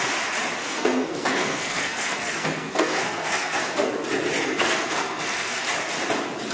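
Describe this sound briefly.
Tamiya Mini 4WD car on an SFM chassis running laps of a plastic track: the steady whirr of its small electric motor and gears, with frequent clatters as it knocks along the track walls.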